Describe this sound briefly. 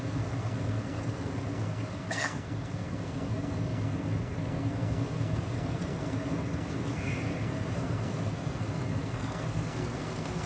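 Tour boat's motor running with a steady low drone.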